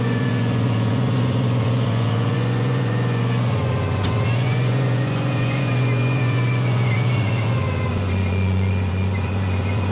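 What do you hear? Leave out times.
Jeep rock crawler's engine running low.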